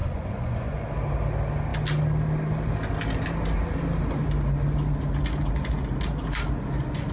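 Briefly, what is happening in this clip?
Plastic LEGO pieces clicking and snapping as wheels are pressed onto a LEGO carriage model, over a low steady hum.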